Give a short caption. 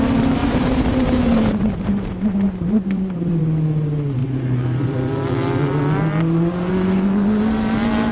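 Audi TT-R DTM race car's engine at speed, heard through a camera mounted on the car's bodywork.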